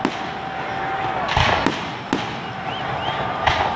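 Aerial firework shells bursting: four sharp bangs spread over about four seconds, two of them about half a second apart near the middle, with a short crackle just before that pair.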